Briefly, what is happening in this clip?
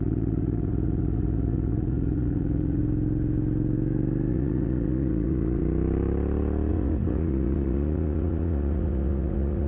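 Motorcycle engine running under way.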